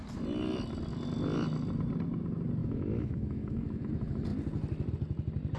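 Yamaha PW50 minibike's small two-stroke engine running, its pitch rising and falling as it is revved. Near the end it settles into a steady pulsing run.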